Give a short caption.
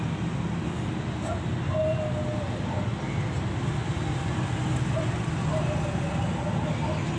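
Steady low rumble of background noise, with faint distant voices now and then.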